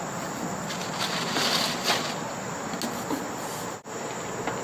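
Bell peppers being set down by hand on the metal grates of a gas grill, with one sharp click about two and a half seconds in and a few soft taps, over a faint steady outdoor hiss.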